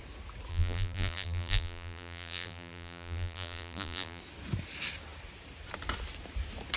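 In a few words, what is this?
trowel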